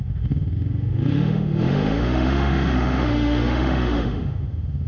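Side-by-side UTV engine revving up hard under throttle on a steep dirt hill climb: the pitch rises from about a second in, holds high for about two seconds, then drops away near the end as the throttle comes off.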